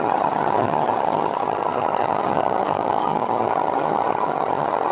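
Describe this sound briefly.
Model British Rail Class 08 diesel shunter running slowly along the layout's track, over a steady background din.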